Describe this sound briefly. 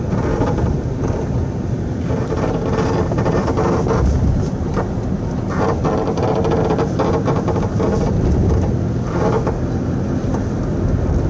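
A car driving at low speed: a steady engine and road hum.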